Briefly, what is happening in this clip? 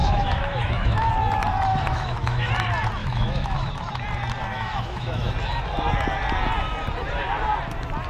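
Indistinct shouts and calls of players across an open football ground, rising and falling throughout, over a steady low rumble of wind on the microphone.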